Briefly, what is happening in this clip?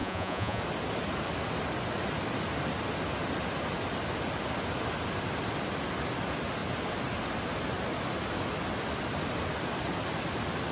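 Waterfall rushing: a steady, even noise of falling water that doesn't change.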